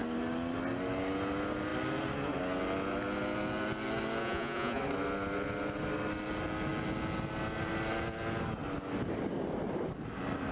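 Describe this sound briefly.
Dirt bike engine accelerating hard.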